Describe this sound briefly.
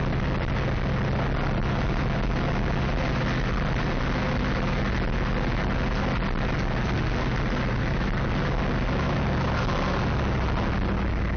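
Monster truck engine running loud and constant as the truck drives over a dirt track, its note rising and falling with the throttle, heard from inside the cab.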